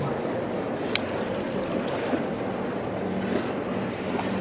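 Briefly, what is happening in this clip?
Wind buffeting the microphone and choppy water splashing against the hull of a moving fishing kayak.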